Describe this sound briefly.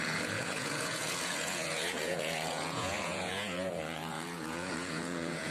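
Several dirt bikes racing on a grasstrack, their engines overlapping and revving up and down as they accelerate and shift.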